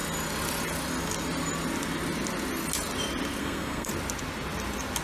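Light handling of a DJI Osmo Action camera in its plastic waterproof housing: a few small sharp plastic clicks, the clearest about three and four seconds in, over a steady low hum.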